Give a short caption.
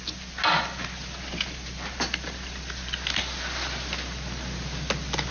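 Playing cards being handled: faint, scattered clicks and flicks.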